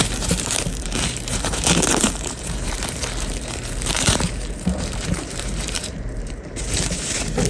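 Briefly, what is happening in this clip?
Wrapping crinkling and rustling as it is handled.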